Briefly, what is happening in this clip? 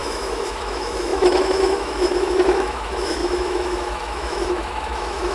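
Small homemade mini lathe running, its electric motor and spindle turning steadily while a hand-held cutter shapes a brass workpiece.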